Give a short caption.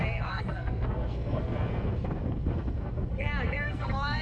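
A large party boat's engines drone steadily while it runs underway, with wind buffeting the microphone and the rush of water along the hull. Voices come and go over the engine noise.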